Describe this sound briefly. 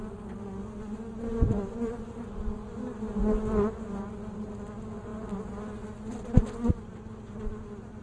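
Honeybees buzzing at a hive entrance: a steady, wavering hum of many wings as workers fly in and out, with a few short knocks now and then.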